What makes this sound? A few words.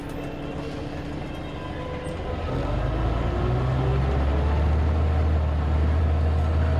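bus engine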